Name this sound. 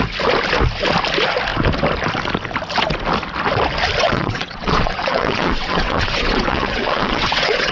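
water splashing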